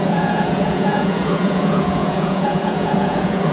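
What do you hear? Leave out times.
Roidmi F8 Storm cordless stick vacuum running steadily as its soft roller brush head is pushed over a low-pile rug, picking up scattered dirt. A steady high motor whine sits over the rush of air.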